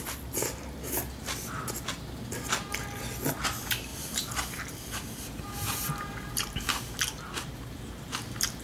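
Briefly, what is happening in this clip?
A man chewing and crunching mouthfuls of food, including crunchy stuffed cucumber kimchi.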